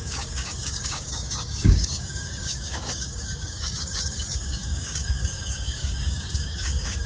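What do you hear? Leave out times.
Aerosol can of rinseless coil cleaner spraying into RV air conditioner coils: a steady high hiss.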